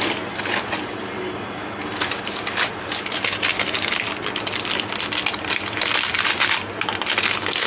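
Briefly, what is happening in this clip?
Candy wrappers crinkling and crackling in the hands as coconut candy balls are peeled out of their printed outer wrappers and silver foil inner wrappers. The crinkling is dense and irregular and goes on throughout, with louder rustles here and there.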